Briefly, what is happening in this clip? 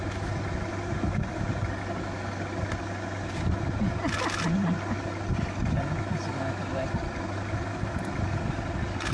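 A steady low hum under faint voices, with three short sharp clicks spread through it.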